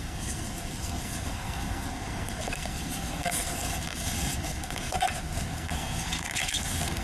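Condor Mini Duku parang being handled in its leather sheath and drawn out: scattered scrapes and rubs of leather, one sharp click about four and a half seconds in, then a short scraping of the carbon-steel blade against the leather near the end.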